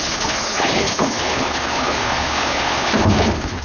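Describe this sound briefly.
Natural-gas automated side-loader garbage truck at work: the engine runs while the hydraulic arm lifts and empties carts, with knocks from the carts and several short air hisses.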